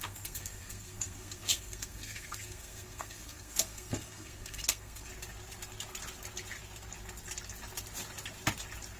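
Breakfast cooking at a frying pan: eggs cracked into the pan and kitchen things handled, heard as scattered sharp clicks and taps, a few louder ones about 1.5, 3.5, 4.5 and 8.5 seconds in, over a steady low hum.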